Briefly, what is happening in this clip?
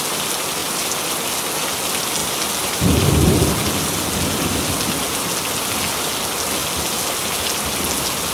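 Steady downpour of rain on forest foliage, an even hiss.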